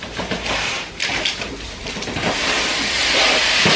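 Tall cardboard flat-pack furniture box being walked and dragged across a wooden floor: scattered knocks and scuffs at first, then a longer scraping from about halfway, with a single knock near the end.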